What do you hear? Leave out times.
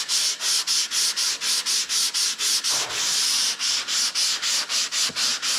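Hand block-sanding of cured fiber body filler on a car body panel with 80-grit paper on a sanding block.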